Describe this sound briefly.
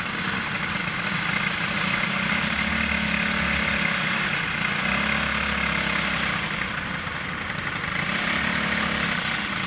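Briggs & Stratton Animal four-stroke single-cylinder kart engine running at racing speed, heard onboard with rushing air noise. Its note rises and falls through the corners.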